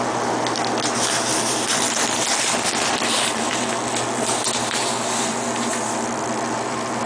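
Shower curtains rustling in short bursts as they are pushed aside, with a few sharp clicks about four and a half seconds in, over a steady low hum.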